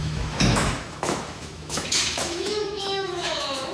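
A small child calling out in one long, drawn-out call in the second half, after a few soft knocks.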